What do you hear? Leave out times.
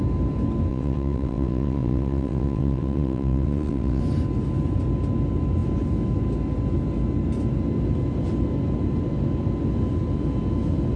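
Steady airliner cabin noise in flight: the low, even rumble of the engines and airflow heard from a window seat, with a thin steady high tone running through it.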